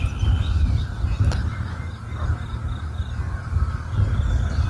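Outdoor ambience: wind buffeting the phone's microphone as an uneven low rumble, with faint bird calls in the background.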